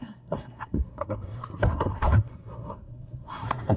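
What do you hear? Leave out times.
Cardboard product box being handled: the lid is opened and closed, with scrapes and a run of short knocks and clicks as the contents inside are moved about.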